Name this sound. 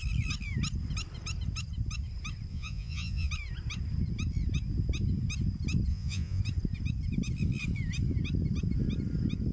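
wind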